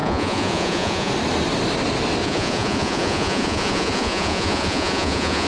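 Water pouring over a low dam spillway and rushing through the river below, a steady roar of noise that grows sharper and brighter less than half a second in.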